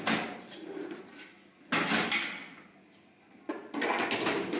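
Metal kitchenware clattering and scraping at a gas stove as a metal kettle is handled on the burner grate, in three short bursts with sudden starts: one near the start, one about two seconds in and a longer one near the end.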